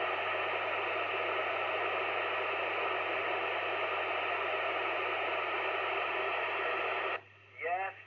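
Steady FM static hiss from a Yupiteru multi-band scanner receiver tuned to the ISS downlink on 145.800 MHz, with no signal on the channel between the space station's transmissions. The hiss cuts off suddenly near the end as the station's signal returns.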